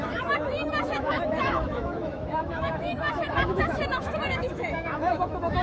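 Speech only: a woman talking loudly and without pause, with other voices chattering around her.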